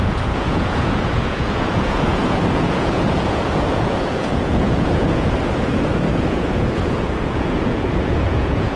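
Small waves washing onto a sandy beach, a steady rushing surf, with gusty wind buffeting the microphone.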